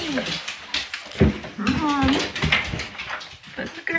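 Pet dogs whining in greeting: a string of short whines that rise and fall in pitch.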